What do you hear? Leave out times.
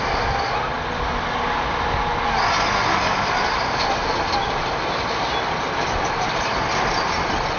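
Komatsu crawler bulldozer's diesel engine running steadily under load as the machine pushes and spreads dirt.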